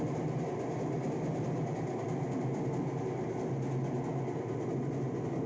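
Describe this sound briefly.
A troupe of dhol drums played together in a fast, dense, unbroken beat.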